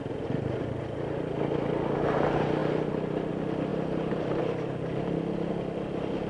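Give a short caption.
Honda Bros 160's single-cylinder engine running at a steady road speed on a gravel road, with wind and tyre noise.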